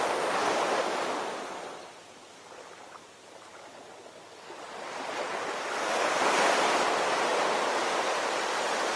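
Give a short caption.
Heavy ocean surf.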